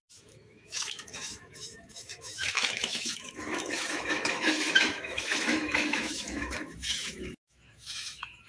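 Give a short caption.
A short-handled broom with soft blue bristles swishing over a rough concrete floor in uneven runs of strokes, with short pauses between them.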